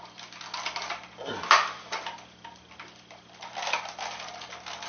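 Hard plastic action figures being handled and moved, a scatter of light clicks and clacks with a louder knock about one and a half seconds in.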